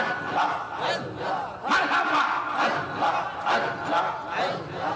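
Loud zikir chanting: men's voices calling God's name in forceful, rhythmic repeated shouts, amplified through microphones.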